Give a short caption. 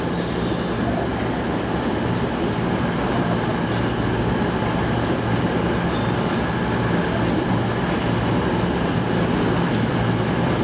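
Class 37 diesel locomotive's English Electric V12 engine running under power, a steady deep drone, with high-pitched wheel squeal coming and going.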